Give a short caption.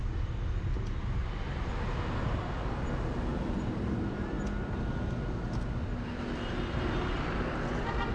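City street traffic heard from a moving bicycle: cars passing over a steady low rumble of wind and road noise.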